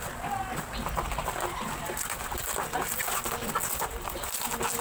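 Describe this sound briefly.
Plastic parcel wrapping crinkling and tearing in short, scattered snaps and crackles as it is pulled open by hand.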